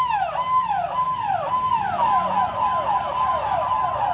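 Police motorcycle siren sounding a repeating falling yelp, about two cycles a second.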